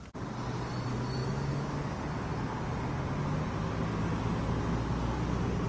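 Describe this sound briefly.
A crow cawing repeatedly, a short series of calls over a quiet background.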